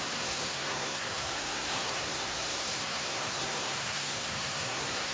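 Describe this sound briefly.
Water from a broken underground water main jetting up out of a hole in the street and falling back as spray: a steady rushing hiss.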